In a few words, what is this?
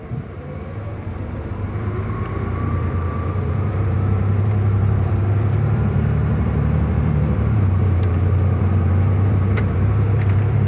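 coach engine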